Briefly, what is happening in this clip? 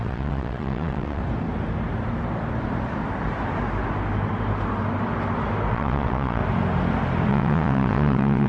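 Steady road traffic noise.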